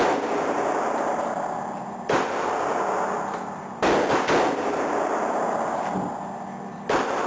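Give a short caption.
AR-15 rifle fired semi-automatically, each shot echoing and fading slowly off the range walls.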